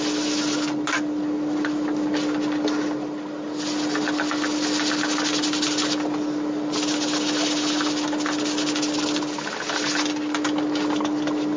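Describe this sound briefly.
Bristle brush scrubbing cleaning cream over a leather bag flap, in soft scratchy spells.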